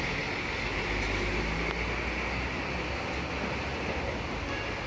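Diesel coach bus engine running low as the bus pulls slowly past, its rumble swelling about a second in and easing off near the end, over the steady hiss of heavy rain.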